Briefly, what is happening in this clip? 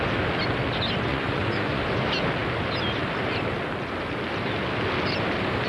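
A vast flock of red-billed queleas in flight: a continuous rushing noise of countless wingbeats, swelling and easing, with many small high chirps scattered through it.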